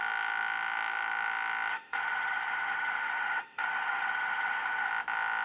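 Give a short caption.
A handheld air-powered marking tool buzzes steadily as it stamps an identification mark into an outboard motor's cowling.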